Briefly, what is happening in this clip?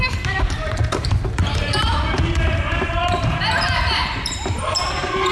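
Basketball being dribbled and bouncing on a hardwood gym floor, with players and spectators calling out and shouting at intervals, echoing in the large hall.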